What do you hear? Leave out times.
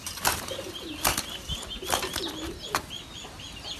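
Spotted doves fighting in a wire cage: wings flapping and slapping.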